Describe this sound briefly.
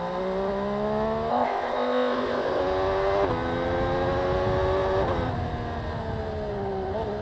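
MV Agusta Brutale 800RR's inline three-cylinder engine under way, its revs climbing and falling as it pulls through the gears.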